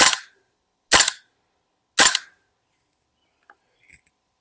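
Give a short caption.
KJ Works M4 Carbine green gas blowback airsoft rifle firing single shots on semi-automatic, each a sharp crack.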